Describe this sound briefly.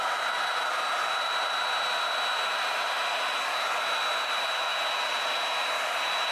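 DeWalt heat gun running steadily, its fan blowing a constant rushing stream of air with a thin high whine, used to push wet acrylic paint across a canvas.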